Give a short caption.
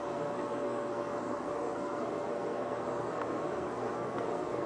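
An air conditioner and an electric fan running together: a steady whirring hum with one steady tone in it, unchanging throughout.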